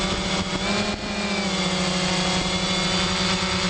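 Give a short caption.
DJI Phantom quadcopter's electric motors and propellers heard from the drone itself.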